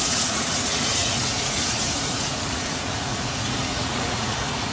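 Ol49 steam locomotive giving off a steady hiss of steam as it pulls away, slowly fading.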